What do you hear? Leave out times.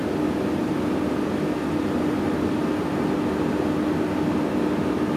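Diesel engine of a Fortuner 100 kVA silent-canopy generator set running steadily at constant speed, an even, loud hum with one strong steady tone, while it powers a bank of test lamps.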